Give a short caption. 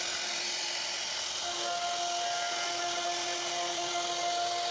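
CNC router spindle running with its bit carving a relief pattern into a wooden door panel: a steady high whine and cutting noise.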